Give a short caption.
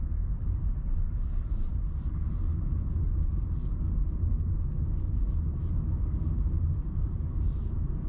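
Steady low rumble of a car being driven at town speed: engine and tyre noise heard from inside the car.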